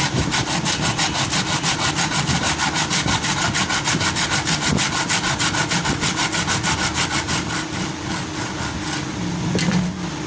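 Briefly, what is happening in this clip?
Hand-held saw blade cutting into the wooden cricket bat at the handle splice, in fast back-and-forth strokes.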